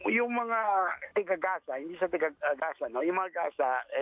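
A man speaking in Tagalog over a phone line, his voice thin and missing its upper range.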